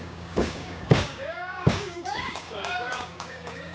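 Three sharp thuds on a wrestling ring's canvas within the first two seconds, the second and third the loudest, followed by voices shouting.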